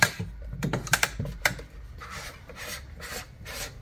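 Objective lenses being unscrewed by hand from an Olympus SZX10 stereo microscope's dual nosepiece: a few light clicks and knocks of metal parts in the first two seconds, then a rhythmic rubbing about twice a second as the threaded parts are turned.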